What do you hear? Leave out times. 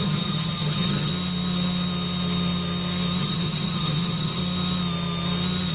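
Quadcopter's brushless electric motors and propellers running steadily in flight: an even whirring drone with steady high-pitched whine tones over it.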